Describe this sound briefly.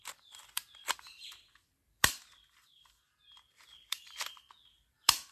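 Black plastic toy pistol clicking as it is handled: a dozen or so sharp, scattered clicks.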